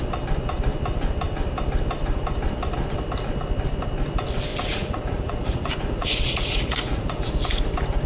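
Fast, steady clock-like ticking. Over it, paper banknotes rustle in short bursts as they are handed over and counted, several times in the second half.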